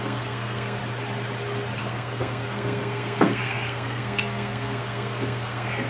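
Steady hum of an electric fan, with one sharp knock a little over halfway through as a mug is set down on the wooden table, and a fainter click shortly after.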